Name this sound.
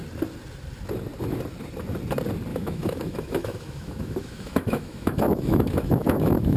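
toboggan sled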